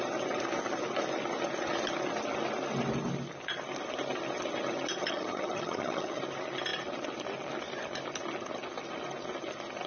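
Clams simmering in a pot of spiced gravy, bubbling steadily, with a few light clinks.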